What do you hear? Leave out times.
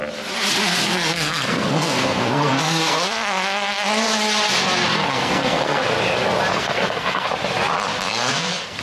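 Subaru Impreza WRC rally car's turbocharged flat-four engine driven hard, its revs rising and falling over and over through gear changes and corners.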